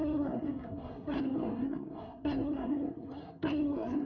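Female South American sea lion roaring: four roars about one every second and a quarter, each loud at the start and trailing off.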